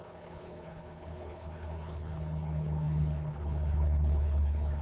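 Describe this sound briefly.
Steady low hum of room background noise.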